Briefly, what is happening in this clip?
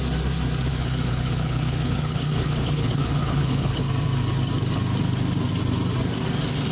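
Motorcycle engine of a Philippine tricycle (motorcycle with sidecar) running steadily while riding along, its pitch drifting slightly up and down.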